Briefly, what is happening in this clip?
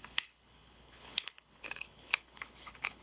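Sparse light clicks and taps of small metal and plastic parts being handled, the pieces of a solder reel stand.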